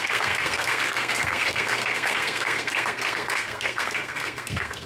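Audience applauding, a dense patter of many hands clapping that thins out to a few scattered claps near the end.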